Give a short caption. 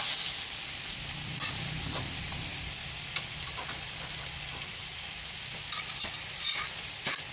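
Egg-dipped bread slices frying in margarine in a metal wok: a steady sizzle.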